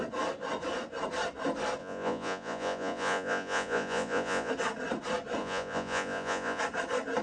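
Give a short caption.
Steel flat file scraping back and forth across a wooden part clamped in a bench vise.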